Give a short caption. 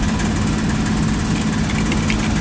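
A steady low engine-like hum.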